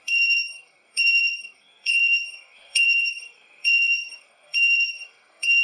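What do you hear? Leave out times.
Matek lost-model finder's piezo buzzer sounding its alarm.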